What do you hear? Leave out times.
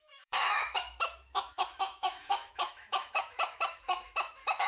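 Red junglefowl calling.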